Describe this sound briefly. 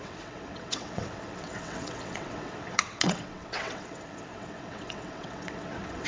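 Pieces of raw chicken dropped one at a time into a pot of hot water: several small splashes and plops.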